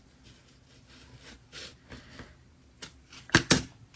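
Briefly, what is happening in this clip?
Small scratches and ticks of a pen-style craft knife cutting around a bat sticker on a sticker sheet.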